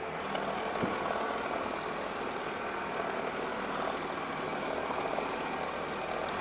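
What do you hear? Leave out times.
Meat bowl cutter running with a steady mechanical whir as it chops and mixes chicken sausage meat into a paste.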